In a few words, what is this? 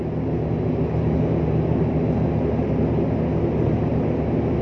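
ship engine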